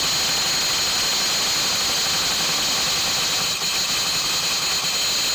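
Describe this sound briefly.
Brass twin-cylinder vertical model steam engine running fast: a loud, steady hiss and high whine from its exhaust and spinning crank.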